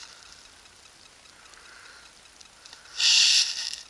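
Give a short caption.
Light footsteps and rustling of someone walking over rough moorland grass and rock.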